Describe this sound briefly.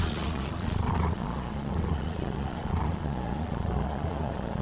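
Calico cat purring steadily in low, rhythmic pulses.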